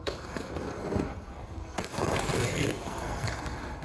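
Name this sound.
inline skates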